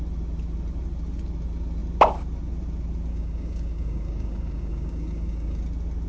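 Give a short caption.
Lorry engine idling with a steady low hum, heard inside the cab.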